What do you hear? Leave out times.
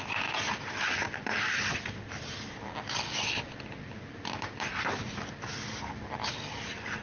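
Pages of a photobook being turned by hand one after another.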